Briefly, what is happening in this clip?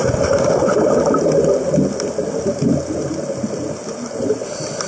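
Scuba diver breathing underwater through a regulator: a short hissing inhale.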